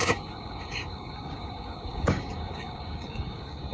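A pitched baseball popping into a catcher's mitt: one sharp, loud smack a little over two seconds in, with a brief softer scuff just before it near the start.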